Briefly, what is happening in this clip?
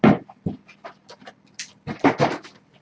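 Handling noises from stiff posterboard being worked against a wire pen fence.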